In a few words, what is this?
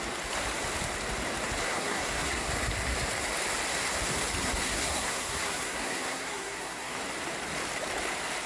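ocean waves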